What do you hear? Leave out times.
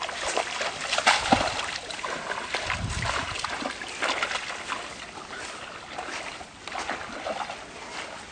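Shallow stream water splashing and sloshing as people wade through it and push bamboo cone fish traps down into the water.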